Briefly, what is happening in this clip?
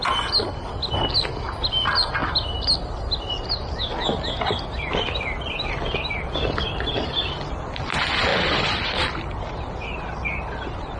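Small birds chirping over and over in short high calls.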